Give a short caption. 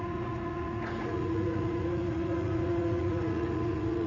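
Steady hum of dockside machinery with a fixed high whine.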